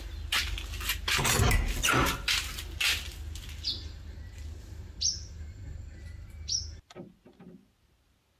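Clicks and knocks of a wooden door being handled and pushed open, loudest about one to two seconds in, then three short high bird chirps about a second and a half apart.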